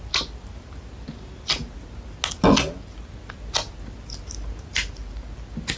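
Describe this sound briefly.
Slime being kneaded and squeezed by hand, giving sharp sticky clicks and pops at irregular intervals.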